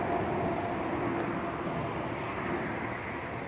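Traffic on the highway bridge overhead: a steady rush of tyre and engine noise, loud at first and slowly fading.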